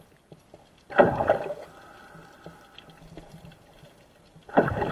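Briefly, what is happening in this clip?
Underwater sound heard through an action camera's waterproof housing: scattered clicks and a sharp crackle.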